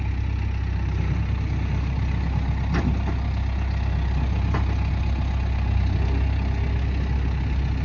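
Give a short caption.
An engine idling steadily.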